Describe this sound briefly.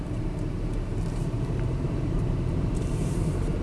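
Honda N-One Premium Tourer's small turbocharged three-cylinder engine and tyres heard from inside the cabin as the car rolls slowly at low speed: a steady low rumble.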